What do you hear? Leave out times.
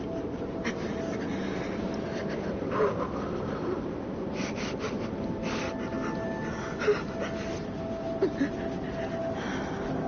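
Soft scratchy rustling of clothes against the ground, with a boy's shaky breaths in the cold, over a steady low ambient hum.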